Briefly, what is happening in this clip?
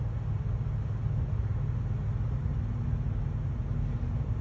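Diesel engine running steadily, its snapped alternator belt held together with zip ties as a makeshift fix.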